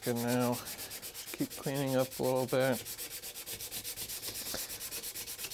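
Hand sanding of a steel axe head with 220-grit sandpaper: quick, even rasping strokes, several a second. In the first three seconds a few short pitched squeaks sound over the rasping.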